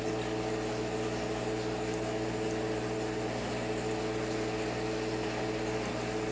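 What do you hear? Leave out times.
Aquarium air pump running a sponge filter: a steady electric hum with a haze of bubbling water over it.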